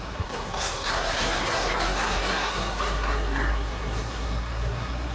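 Audience applauding. The clapping swells about a second in and dies away over the next few seconds.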